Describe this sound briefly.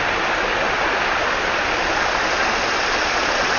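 Small waterfall: stream water rushing and splashing steadily over a low rock ledge.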